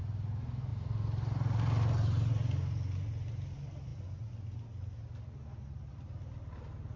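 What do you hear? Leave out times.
Motor vehicles passing on a road: a steady low engine rumble.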